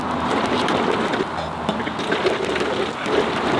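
Air blown by mouth through a length of heater hose into the water-cooled intercooler's coolant circuit, pushing the old coolant out into a plastic jug: a steady rushing noise of air and liquid.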